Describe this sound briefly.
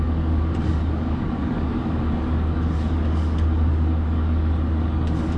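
Steady flight-deck noise of a Boeing 737-800 in flight: a constant drone of airflow and engines with a strong low hum.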